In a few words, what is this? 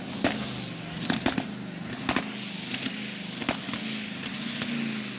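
tractor engine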